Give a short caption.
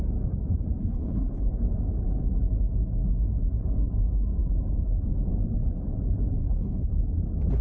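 Steady low rumble of tyre and engine noise from a car driving along a city road, heard from inside the cabin.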